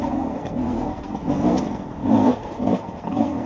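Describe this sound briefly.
Enduro dirt-bike engine being ridden, revving up and dropping off over and over as the throttle is opened and closed. Two sharp knocks.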